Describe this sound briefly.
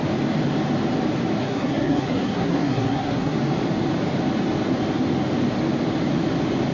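Boeing 777-300ER's GE90 jet engines running at idle as the airliner taxis slowly in, a steady muffled drone heard through terminal window glass.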